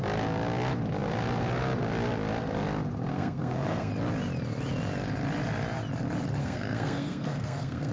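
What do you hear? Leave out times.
Trail dirt-bike engines running and revving, loud and continuous, their pitch rising and falling.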